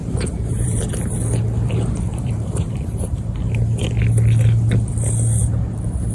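Domestic cat chewing and nibbling close to the microphone: a run of small irregular clicks and crunches, over a low steady hum.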